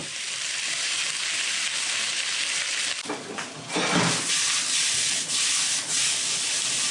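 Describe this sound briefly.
Sliced onions and green peppers sizzling in butter in a carbon steel pan over a gas flame, a steady hiss.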